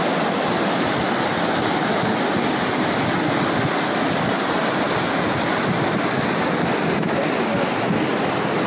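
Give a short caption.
Steady rush of running water: hot spring runoff pouring over a rock edge into a river.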